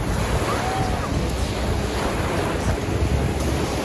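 Small waves washing in over a sandy beach, with wind rumbling on the microphone.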